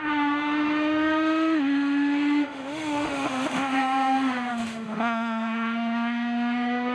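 Honda Civic race car's four-cylinder engine at high revs, driven flat out uphill past the listener. The pitch steps down with a quick upshift about one and a half seconds in, goes uneven as the car passes close by, then holds steady as it pulls away.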